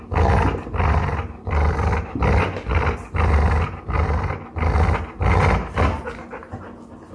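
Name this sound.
dog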